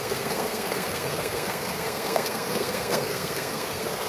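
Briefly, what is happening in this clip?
Shallow rocky mountain stream rushing steadily over stones and a small cascade, with a few brief clicks.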